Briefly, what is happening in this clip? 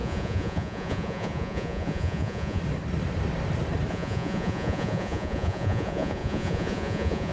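Covered hopper cars of a freight grain train rolling steadily past on the rails: a continuous rumble of wheels on track with clicking of wheels over rail joints.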